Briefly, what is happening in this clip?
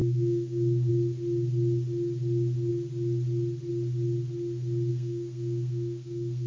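A meditation singing bowl ringing out after being struck, its two tones wobbling in slow, even pulses as they gradually fade.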